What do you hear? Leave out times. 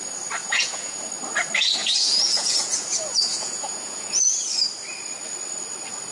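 Infant macaque crying in shrill, high-pitched squeals.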